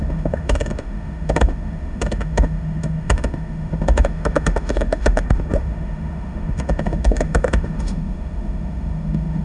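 Typing on a computer keyboard: scattered keystrokes in short runs, with two sharper, louder clicks close together about five and a half seconds in, over a faint low hum.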